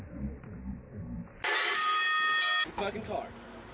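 Voices and laughter, then an abrupt cut to another recording: a steady pitched tone lasting about a second, followed by voices.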